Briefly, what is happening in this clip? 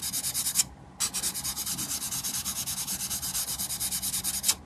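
Hand sanding of a small plastic model-kit part.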